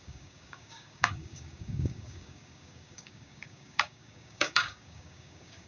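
Plastic spoon stirring raw frog pieces and herbs in a plastic basin: soft mixing sounds with a few sharp clicks of the spoon against the basin, two of them close together about two-thirds through.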